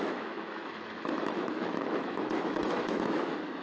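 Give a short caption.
Aerial fireworks display: rapid runs of sharp bangs and pops from bursting shells, coming in several waves with short lulls between them.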